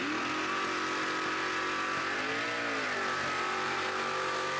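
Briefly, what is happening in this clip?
Lifted Chevrolet square-body mud truck's engine at full throttle, dragging a heavy tractor tire through dirt.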